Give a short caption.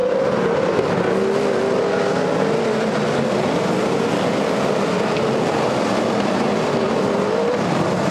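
Several winged sprint car V8 engines running loud and steady at moderate revs, their pitch wavering up and down.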